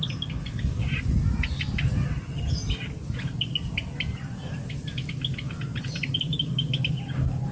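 A small bird chirping in quick runs of short, high notes, thickest in the second half, over a steady low rumble and a faint steady high whine.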